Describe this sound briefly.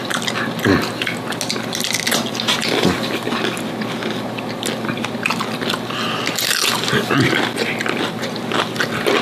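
Close-miked chewing and crunching of tortilla chips topped with shrimp ceviche.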